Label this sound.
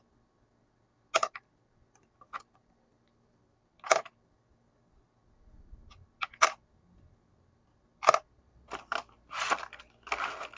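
makeup brushes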